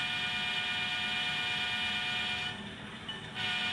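Model diesel locomotive horn from a Tsunami sound decoder in an HO-scale BNSF C44-9W, played through the model's small speaker: one long blast of about two and a half seconds, then a short blast about a second later.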